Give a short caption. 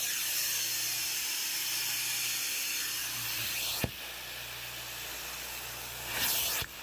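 Carpet extractor's hand tool spraying and sucking on carpet: a steady hiss of suction over a low steady hum.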